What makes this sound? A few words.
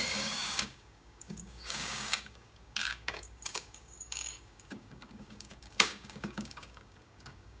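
cordless drill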